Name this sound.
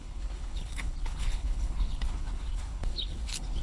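firewood logs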